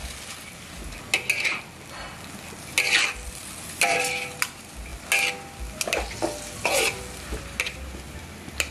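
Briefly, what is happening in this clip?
Rice vermicelli being stir-fried in a wok: a steady sizzle.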